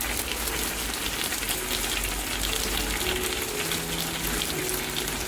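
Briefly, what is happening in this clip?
A pot of kimchi and pork-belly rolls in broth bubbling at a boil: a dense, steady bubbling and popping.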